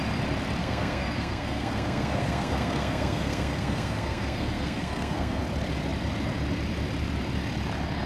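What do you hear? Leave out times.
Jet noise from a Boeing 787 Dreamliner's twin engines as it banks past and flies away.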